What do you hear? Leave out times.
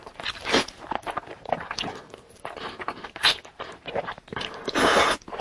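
Close-miked eating sounds from a big mouthful of black bean noodles.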